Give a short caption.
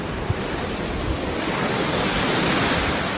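A woodland waterfall cascading over a rock slab.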